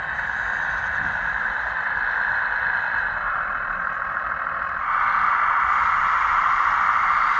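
Electric motors and gearing of radio-controlled construction models whirring steadily, growing louder about five seconds in.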